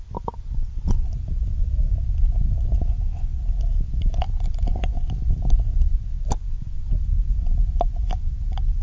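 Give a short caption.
Ear-licking sounds close on a binaural dummy-head microphone, in the right ear: a low, muffled rumble of mouth and tongue against the mic's ear.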